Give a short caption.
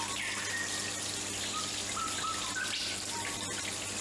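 Steady trickle and drip of a small pond waterfall running over rocks, with scattered bird calls.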